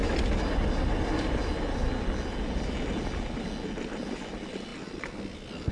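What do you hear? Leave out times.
Mountain bike rolling over a dirt trail.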